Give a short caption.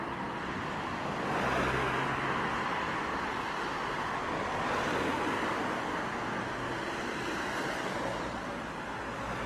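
Road traffic: vehicles passing close by one after another, each pass swelling and fading over engine and tyre noise.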